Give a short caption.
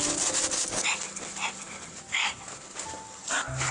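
Shih Tzu snorting and sniffing through its short nose: quick runs of short breathy puffs.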